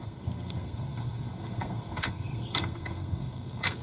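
About four sharp clicks and knocks from handling at the van's fuse box as the M13 fuse is pulled out, over a faint low hum.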